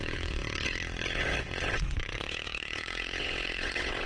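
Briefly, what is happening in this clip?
ATV engine running steadily while riding along a snowy trail.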